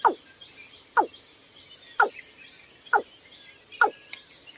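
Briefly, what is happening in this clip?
Watercock calling.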